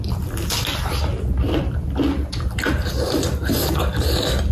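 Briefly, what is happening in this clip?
Two people chewing pork curry and rice they eat with their hands, giving faint wet chewing and many short mouth smacks and clicks.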